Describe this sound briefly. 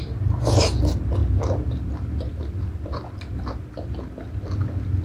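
Close-up eating of papaya salad and crisp lettuce leaves: wet chewing broken by sharp crunches, which come thickest in the latter half.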